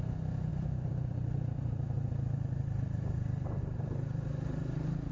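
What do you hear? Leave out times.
Motorcycle engine running steadily while riding, with road and wind noise.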